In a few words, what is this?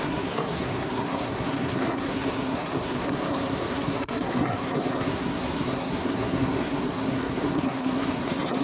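thunderstorm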